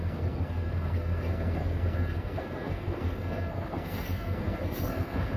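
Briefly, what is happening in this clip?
EMD GT26CW diesel locomotive, its 16-cylinder two-stroke engine working under load as it accelerates a passenger train away, with the wheels rolling over the track.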